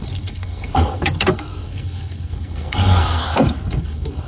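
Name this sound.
boat deck handling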